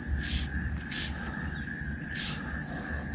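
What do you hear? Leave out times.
Steady chorus of insects, a constant high-pitched ringing, over a low rumble, with a few faint clicks.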